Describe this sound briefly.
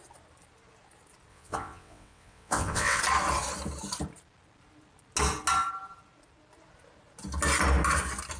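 A metal spoon scraping and clinking against stainless steel pots as chicken and potato curry is ladled out and spread over boiled rice, in four short bouts with quiet gaps between them.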